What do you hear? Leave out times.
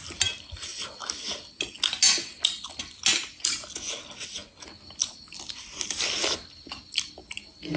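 Close-miked eating: a person chewing and biting a meal of spicy noodles and sausage, with many short, sharp crunches and clicks at an uneven pace.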